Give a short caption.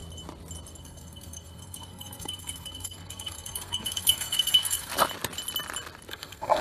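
Mountain bike rolling slowly over a gravel trail.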